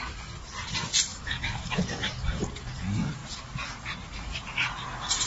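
Dog sounds, faint: breathing and snuffling, with a few short low grunts about one and a half and two and a half seconds in.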